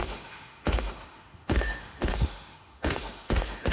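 AR-15 rifle in 5.56 NATO fitted with a budget muzzle brake, fired semi-automatically: seven sharp shots at uneven spacing, about half a second to a second apart, each with a short echoing tail.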